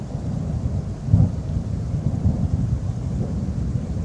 Jūrmala, Latvia, rain starts, abandoned area
walking through half abandoned aream collecting Ivan Chai for tea, suddenly sky darkens....